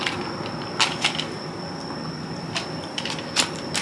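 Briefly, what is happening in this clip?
Cardboard chocolate box and a wrapped package being handled: a string of short crinkles and rustles.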